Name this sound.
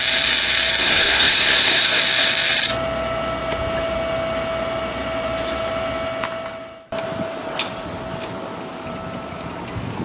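MIG welder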